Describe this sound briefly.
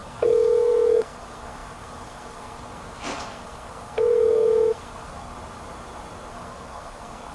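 Outgoing phone call's ringback tone through the phone's speaker.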